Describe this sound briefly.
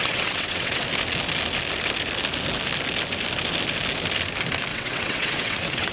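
Steady rain and road noise heard inside a moving car on a wet highway: tyres hissing on the wet pavement and rain striking the car.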